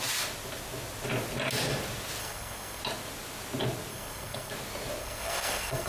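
Scattered metal clicks and knocks as a unit injector is seated and clamped in a steel injector clamping stand. The loudest knock comes about one and a half seconds in.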